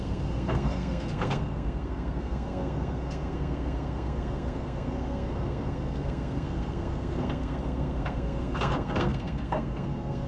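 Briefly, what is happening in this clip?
Kobelco hydraulic excavator's diesel engine running steadily under digging load, heard from the operator's cab, with scrapes and knocks as the bucket cuts into sand and stones several times.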